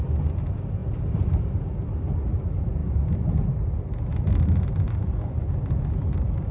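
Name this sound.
train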